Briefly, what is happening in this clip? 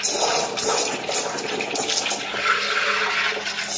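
Steam wand of a Saeco-built Starbucks Barista espresso machine hissing and gurgling as it froths milk in a stainless steel pitcher.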